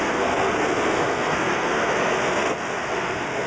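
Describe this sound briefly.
Niagara Falls thundering over its brink: a steady, unbroken roar of falling water that swells and eases slightly in loudness.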